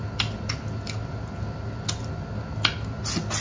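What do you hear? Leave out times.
Close-up eating sounds: irregular wet lip smacks and sucking clicks, about a dozen, from a man sucking crawfish-boil seasoning off his fingers and handling boiled crawfish.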